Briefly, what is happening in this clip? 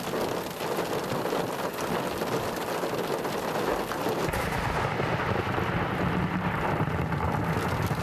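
Steady rain falling through a thunderstorm, with thunder rumbling in it several times, low and rolling.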